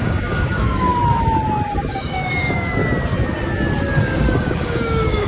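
Steady noise of wind and surf, with several thin tones that glide slowly down in pitch.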